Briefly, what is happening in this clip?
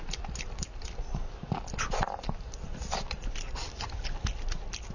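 Close-miked eating sounds: wet chewing and lip-smacking, with many quick, irregular clicks, as someone bites into and chews a meat-filled bun.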